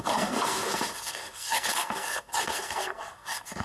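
Cardboard packaging insert rubbing and scraping against the storage case as it is worked loose and lifted out: an irregular run of rustles and small taps.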